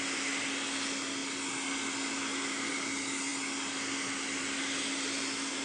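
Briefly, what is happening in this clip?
Hand-held hair dryer running continuously: a steady motor hum under rushing air, blowing wet acrylic paint across a canvas.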